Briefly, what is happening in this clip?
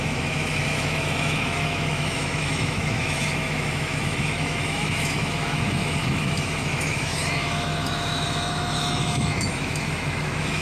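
Motor grader's diesel engine running steadily under load.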